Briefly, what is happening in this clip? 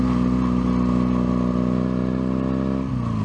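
Junak M11 Cafe motorcycle engine, heard from on the bike: the revs fall.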